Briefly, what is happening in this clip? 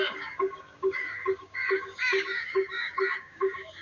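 A large flock of crows cawing together, many overlapping calls at once.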